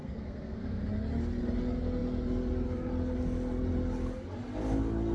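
Motorboat engine pulling away under throttle, its pitch climbing about a second in and again near the end, over a heavy low rumble of wind on the microphone.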